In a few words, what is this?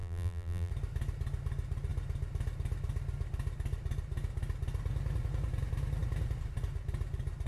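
motorcycle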